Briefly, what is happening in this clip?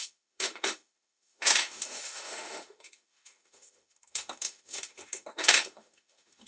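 Plastic and metal parts of an HP LaserJet M607 fuser assembly clicking and clattering as it is worked apart with a small screwdriver and handled on a wooden bench.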